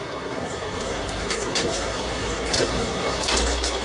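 Sharp metallic clicks of a pistol and magazines being handled and checked at a clearing barrel, the loudest two near the end, over steady room noise with faint high chirps repeating about twice a second.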